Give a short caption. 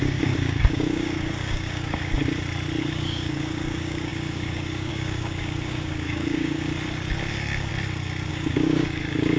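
Honda ATV's single-cylinder engine running at low speed, the throttle opening and easing off several times, with scattered sharp knocks and rattles from the quad jolting over rough ground.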